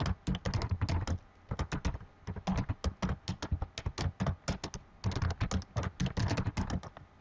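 Typing on a computer keyboard: a quick, uneven run of keystrokes, several per second.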